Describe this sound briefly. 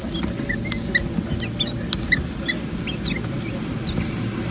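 Quail chicks peeping: many short, high chirps scattered throughout, over a low rumble.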